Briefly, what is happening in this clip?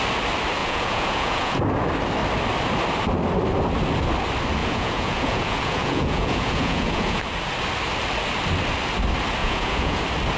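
Rain falling steadily, a continuous hiss.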